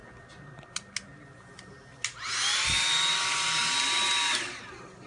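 Hair dryer switched on with a sharp click a little past two seconds in, its motor whining up to speed with a rush of air, running steadily for about two seconds, then switched off and winding down. A couple of faint clicks come before it.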